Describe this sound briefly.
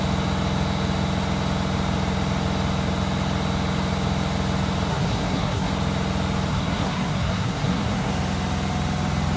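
Hoover 9 kg front-loading washing machine running a spin cycle: a steady motor hum and low drone from the spinning drum.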